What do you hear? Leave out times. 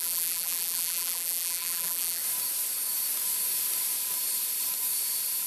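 Fiber laser cutter cutting 2 mm stainless steel sheet: a steady, loud hiss from the assist-gas jet at the cutting head.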